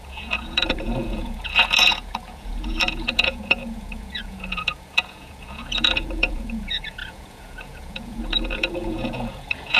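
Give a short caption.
Underwater sound picked up by a GoPro in its waterproof housing on the seabed.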